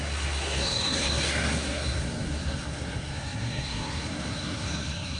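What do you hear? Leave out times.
Align T-Rex 550X electric RC helicopter flying: the brushless motor's whine and the rotor drone.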